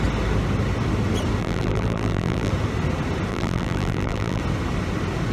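Semi tractor's diesel engine running steadily under way, heard from inside the cab as a low, even drone with road noise.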